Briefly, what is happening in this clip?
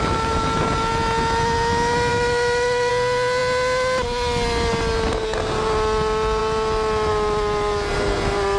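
Yamaha R6's inline-four engine running at high revs under way, its high pitch held and slowly climbing.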